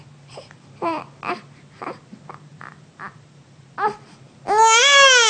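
A two-week-old newborn who cannot sleep fusses with short whimpers and grunts, then breaks into one loud wail near the end that rises and falls in pitch.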